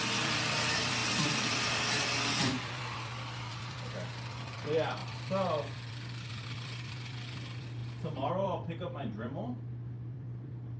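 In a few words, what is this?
angle grinder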